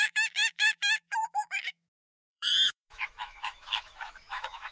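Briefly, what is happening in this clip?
A flock of flamingos honking and gabbling in a dense, overlapping chatter.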